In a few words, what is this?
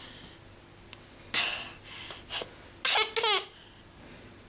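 toddler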